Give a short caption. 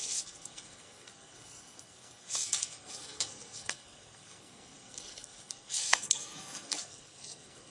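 Scissors snipping cardstock paper.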